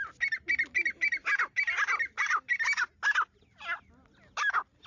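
Grey francolins calling: a fast run of loud, repeated notes, about five a second for roughly three and a half seconds, then three more notes spaced out near the end.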